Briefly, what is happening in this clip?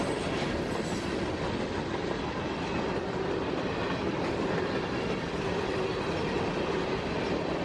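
Freight train of hopper cars rolling steadily past a grade crossing. Loud, continuous noise of steel wheels running on the rails.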